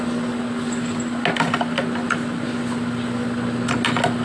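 Plastic makeup items and pencils clicking and tapping as they are set into a plastic organizer caddy: one sharp click about a second in, a few lighter taps after it, and two more clicks near the end, over a steady low hum.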